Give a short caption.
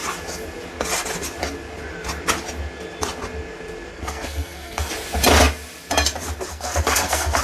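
Metal ladle stirring and scraping thick moong dal halwa around an aluminium kadai, in bursts of quick scraping and tapping strokes. The halwa has cooked down enough to come away from the pan.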